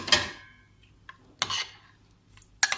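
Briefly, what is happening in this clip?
A steel spoon clinking and tapping against a glass bowl while mixing dahi bade and chickpeas into yogurt: about a dozen irregular clinks.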